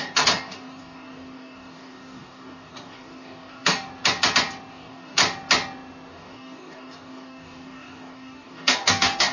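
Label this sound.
stove igniter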